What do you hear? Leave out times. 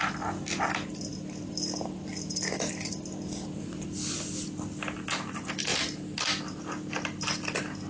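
Cat eating dry kibble from the plastic bowl of a SureFeed pet feeder: irregular crunching and sharp clicks, busier in two spells, over a steady low hum.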